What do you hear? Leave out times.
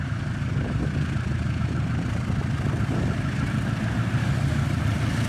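Transnet Class 35 diesel locomotives approaching and passing a level crossing.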